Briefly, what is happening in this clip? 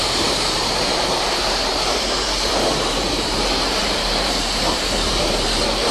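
Self-serve car wash high-pressure wand spraying soapy water onto a motorcycle: a steady, even hiss of spray.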